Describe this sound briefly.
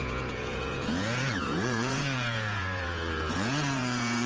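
Two-stroke enduro dirt bike engine being ridden over rough ground.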